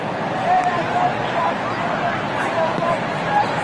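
Ballpark crowd murmuring, with scattered voices calling out. A sharp leather pop about three seconds in, the loudest sound, is a pitch smacking into the catcher's mitt; a smaller pop a little under a second in.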